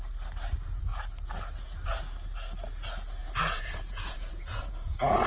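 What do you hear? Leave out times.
Vizsla dog playing tug with a toy.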